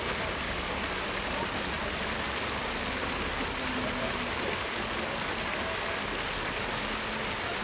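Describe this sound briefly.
Steady rush of water flowing through a shallow lit fountain pool, a continuous even noise.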